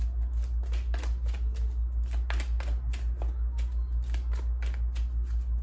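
A tarot deck being shuffled by hand: a quick, irregular run of soft card flicks and slaps. A steady low hum runs underneath.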